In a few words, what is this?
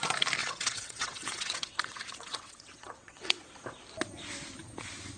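pouring curry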